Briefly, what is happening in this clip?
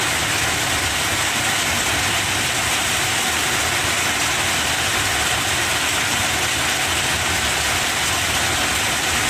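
Steady rain pouring down, a constant even hiss that does not let up.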